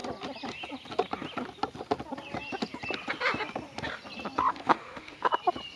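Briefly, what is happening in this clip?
Backyard chickens clucking and making short calls as a flock, mixed with many short clicks.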